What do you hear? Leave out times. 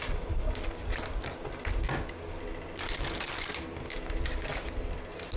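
A tarot deck being shuffled by hand: irregular clicks and taps of cards against each other and the table.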